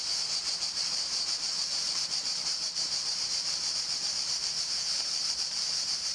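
Cicadas buzzing in a steady, loud, high-pitched chorus.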